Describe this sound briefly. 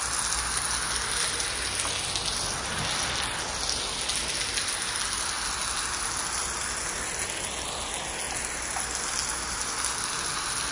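Heavy rain falling steadily on a corrugated metal roof.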